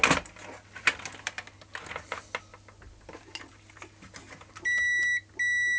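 Multimeter continuity beeper sounding twice, two short steady beeps about half a second each, as the test probes touch the power jack, showing that the outside connection goes to ground. Faint clicks of the probes and board handling come before the beeps.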